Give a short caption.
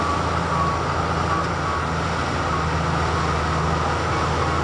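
LiuGong B160C crawler bulldozer working, its diesel engine running steadily under load while it pushes mud, with a continuous high-pitched whine over the engine drone.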